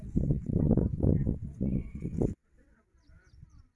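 A person talking, cut off abruptly about two and a half seconds in, after which only faint sounds remain.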